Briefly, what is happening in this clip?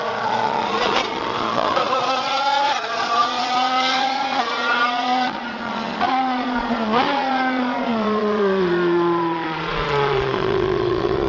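Lotus Formula One car's engine accelerating hard through a quick run of upshifts, each gear change a brief break with the pitch dropping back before climbing again.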